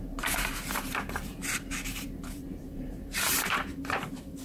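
Pages of a book being turned, several short paper rustles over a faint low hum.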